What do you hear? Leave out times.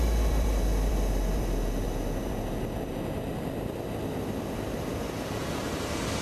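Onboard sound of a Kawasaki ZX-6R inline-four sport bike riding at road speed, with wind rush over the camera.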